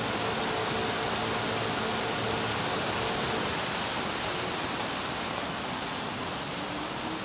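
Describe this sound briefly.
Twin supercharged big-block V8 engines of an offshore powerboat running at high speed, a steady high engine note under heavy wind and water rush.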